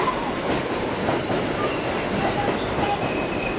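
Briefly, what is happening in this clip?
R62A subway train pulling into the station, its cars rolling past with a steady rumble and wheels clacking over the rail joints.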